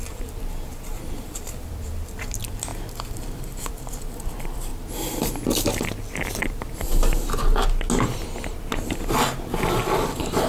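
Hands handling a clear plastic bag and a small paper jig packet: crinkling and rustling with small clicks, sparse at first and busier from about five seconds in.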